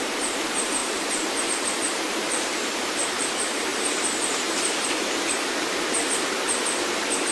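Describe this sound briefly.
Leaves of forest trees rustling faintly and steadily in the wind.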